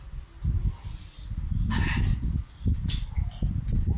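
Close-up eating sounds of people chewing and biting into fried chicken, with irregular smacking and a few brief sharper crunches.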